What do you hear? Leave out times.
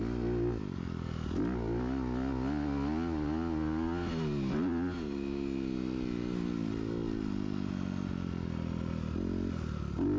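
2021 Honda CRF250R single-cylinder four-stroke engine, fitted with a Yoshimura RS9T titanium exhaust, ridden hard on a motocross track. Its pitch climbs and drops over and over as the rider accelerates through the gears and rolls off the throttle.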